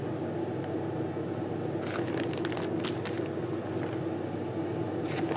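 Grated cheese being sprinkled over macaroni and cheese sauce in a baking dish: a few light rustles and crackles over a steady low hum.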